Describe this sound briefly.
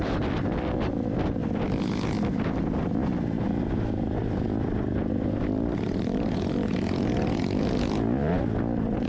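Dirt bike engine running while being ridden, its pitch rising and falling with the throttle.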